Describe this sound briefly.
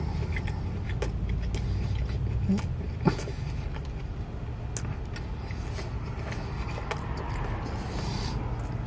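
A man biting and chewing a burger close to the microphone: scattered short wet clicks and crunches over a steady low hum in the car cabin.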